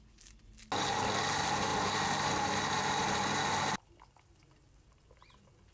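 Electric blender running steadily as it purees oranges, starting abruptly about half a second in and cutting off abruptly about three seconds later. Afterwards, faint sounds of orange juice being poured into a glass.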